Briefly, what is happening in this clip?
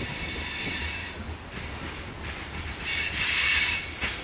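Norfolk Southern grain train's covered hopper cars rolling past on a curve, their wheels squealing in high-pitched bursts that come and go over the low rumble of the cars. The squeal is flange squeal from the wheels grinding against the rail through the curve.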